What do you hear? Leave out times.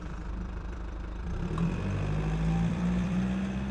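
An engine running throughout.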